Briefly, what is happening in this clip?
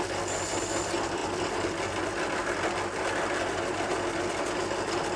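Benchtop drill press motor running steadily while drilling holes through a plastic cassette tape shell.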